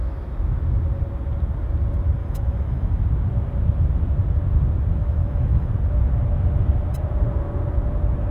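Jet engines of a twin rear-engined regional jet at takeoff thrust: a low rumble with a steady whine running through it, buffeted by gusty wind on the microphone.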